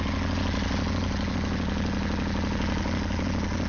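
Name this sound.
motorcycle engine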